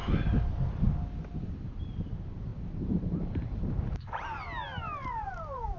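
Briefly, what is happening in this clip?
Electric ducted fan of a 3D-printed PETG F-35C model jet, with wind rumbling on the microphone.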